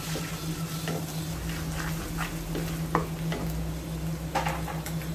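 Sliced onions frying in hot oil in a pot, sizzling steadily, with a spatula stirring through them and now and then clicking against the pot. A steady low hum runs underneath.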